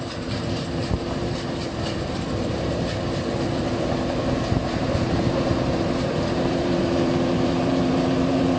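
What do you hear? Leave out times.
New Holland 8070 combine harvester running while harvesting rice.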